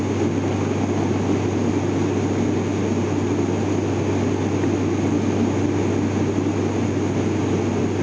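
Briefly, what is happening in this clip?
Cabin drone of an ATR 72-600 turboprop airliner in flight: its Pratt & Whitney PW127 engines and six-blade propellers make a steady low hum over a constant rush of air noise.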